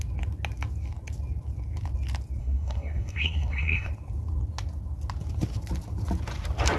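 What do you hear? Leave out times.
Vervet monkeys crunching dried maize kernels: irregular sharp cracks and clicks throughout.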